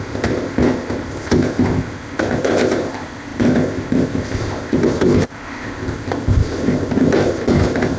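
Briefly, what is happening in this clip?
Many fireworks going off at once: a constant barrage of overlapping bangs and crackling from aerial shells bursting.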